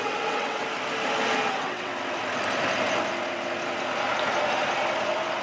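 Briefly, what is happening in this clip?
A bucket truck running with its PTO engaged, its hydraulic system giving off a steady whine over the engine.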